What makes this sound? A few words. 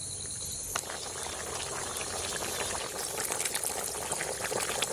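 boiling stew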